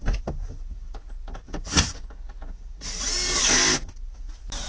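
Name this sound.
drill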